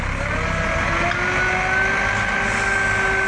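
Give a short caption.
Heavy truck diesel engines running under load as a concrete mixer truck tows a mired dump truck out of the mud.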